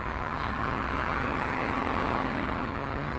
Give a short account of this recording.
Traffic Sound, Binaural recordings, Zoom H4n+ Soundman OKM II ( SoundMap20140117- 1)